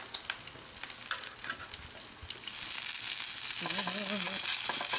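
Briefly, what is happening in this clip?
Tomahawk steak sizzling on a hot tabletop grill.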